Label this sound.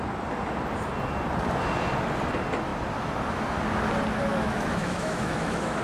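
freight train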